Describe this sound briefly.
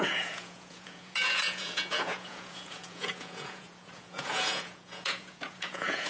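Metal tongs clinking and scraping against a Dutch oven as a baked loaf is lifted out, with scattered sharp metallic clicks.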